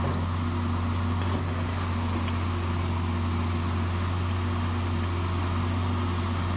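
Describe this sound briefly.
Amphibex amphibious ice-breaking excavator's engine running at a steady, even speed, a constant low drone while its hydraulic digger arm works the bucket in the ice.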